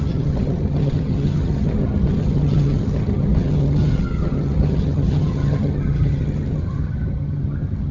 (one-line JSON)
{"title": "Sec., Beitou Rd., Beitou Dist., Taipei City - MRT train sounds", "date": "2015-07-30 19:03:00", "description": "under the track, MRT train sounds\nPlease turn up the volume a little. Binaural recordings, Sony PCM D100+ Soundman OKM II", "latitude": "25.13", "longitude": "121.50", "altitude": "10", "timezone": "Asia/Taipei"}